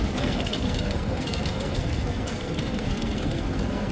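Busy street ambience: a crowd's voices chattering over a steady low rumble of traffic.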